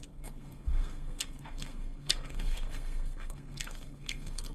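Chewing of McDonald's french fries close to the microphone: a scattered string of short mouth clicks, with a low steady hum underneath.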